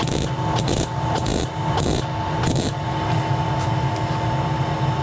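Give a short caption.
Wire-feed MIG welder arc welding steel spacers onto a plate.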